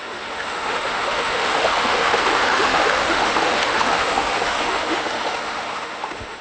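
Water falling from a fountain-style water feature into its pool, a steady splashing rush that fades in over the first couple of seconds and fades out near the end.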